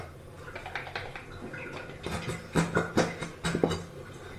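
Squeezable plastic ketchup bottle being squeezed upside down, sputtering and squelching in short bursts with plastic clicks as thick sauce forces through its nozzle, most of it in the second half.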